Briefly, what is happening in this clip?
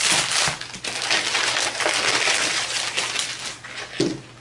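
Clear plastic packaging bag crinkling and rustling as hands open it and pull out the kit's sheets and cards.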